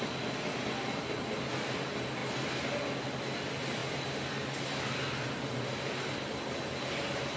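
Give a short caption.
Machinery of an extruded fried-chips production line running: a loud, steady mechanical noise with a faint high whine.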